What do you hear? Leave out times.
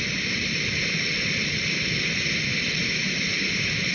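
Primus canister gas stove burner running under its pot, a steady hiss.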